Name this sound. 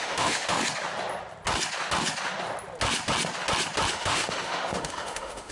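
pistol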